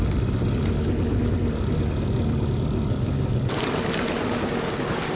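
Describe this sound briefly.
Yamaha GP800R jet ski's two-stroke twin engine running at low speed with water noise.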